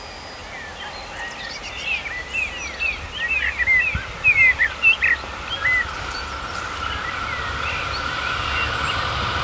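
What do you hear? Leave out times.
Songbirds chirping and singing in several bursts.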